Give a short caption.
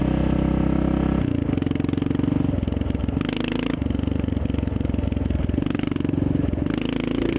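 Motorcycle engine running steadily under way on a gravel road, with tyre noise on the loose surface and wind on the microphone; a few brief louder rushes of noise come and go.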